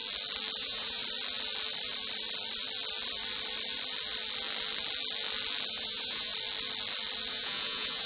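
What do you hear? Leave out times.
Jet airliner engines at takeoff power during the takeoff roll: a steady noise with a high whine, growing slowly louder as the aircraft comes closer.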